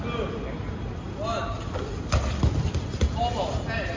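Dodgeballs hitting the hard court or players: two sharp thuds close together a little past halfway, then a weaker one, among short shouted calls from players.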